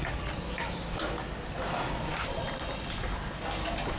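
Footsteps on a dirt path, with scattered light knocks at an uneven pace.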